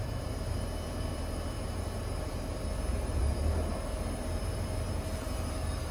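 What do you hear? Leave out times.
Outdoor condenser unit of a variable-speed central air conditioner running during refrigerant charging: a steady low hum from the compressor and fan.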